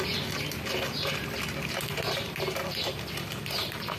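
A group of cats and kittens crunching dry kibble from a shared tray: a dense, irregular patter of small crunches and clicks. A steady low hum runs underneath.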